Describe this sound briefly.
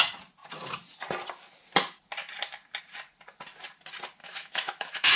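Workbench handling sounds: a metal bracket, hand tools and a plastic catch tank clinking, knocking and rubbing at a bench vise.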